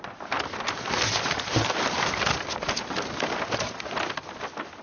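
Paper wrapping crackling and rustling as it is pulled off a large framed photograph, a dense run of crinkles that dies away near the end.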